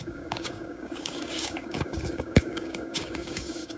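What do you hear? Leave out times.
A Pokémon trading card handled by hand.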